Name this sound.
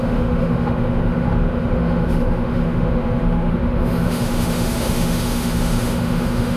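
water tap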